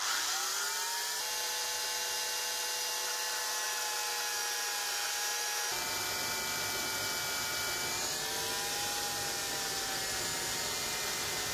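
Electric angle grinder with a buffing pad spinning up after a brief silence, then running at a steady high whine while polishing a steel bell dome. The pitch shifts a couple of times along the way.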